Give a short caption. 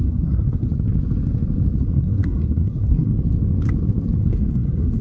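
Steady low rumble of wind buffeting the microphone, with a few faint clicks.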